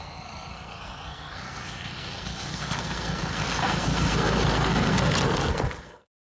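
Desert Aircraft DA-120 twin-cylinder two-stroke gasoline engine of a large radio-controlled Extra 300 SX running at low throttle as the plane comes in and rolls toward the microphone. It grows steadily louder, then cuts off suddenly about five and a half seconds in.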